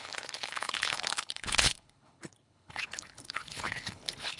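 Loud crunching and chewing of a candy bitten in the mouth, in two runs with a pause of about a second between them; the first run ends in one sharp, loudest crunch.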